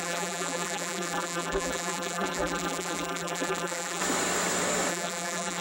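Steady hiss with a faint steady low hum: room tone and recording noise, with two faint low bumps about one and a half and two and a half seconds in.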